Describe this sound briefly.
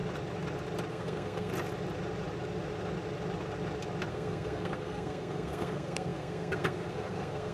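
Steady hum of a clean-room air blower running.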